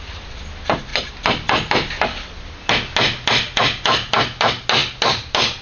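Hammer blows: a run of about six quick strikes, a short pause, then about a dozen more at roughly four a second.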